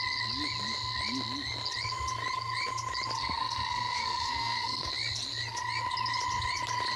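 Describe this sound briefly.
A dense chorus of several frog species calling together. The loudest is a long, steady whirring trill, the call of the banded rubber frog, repeated over and over, with shorter rising calls from other frogs underneath.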